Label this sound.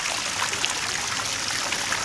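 fountain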